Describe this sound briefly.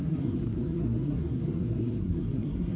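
Cabin noise inside a Boeing 737-700 on approach with its flaps extended: the CFM56-7 engines and airflow over the wing make a steady low rumble.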